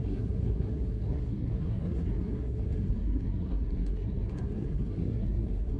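Steady cabin noise of an Airbus A320-family jet airliner on descent, heard inside the cabin: a deep, even rumble of engines and airflow with a faint steady hum in it.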